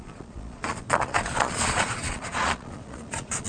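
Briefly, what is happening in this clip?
Scissors snipping through black cardstock in a run of short, faint cuts while cutting out a small circle.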